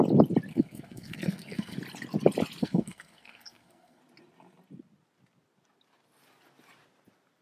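Water glugging out of a large plastic water-cooler jug as it is tipped and poured, a quick run of gurgles that stops about two and a half seconds in.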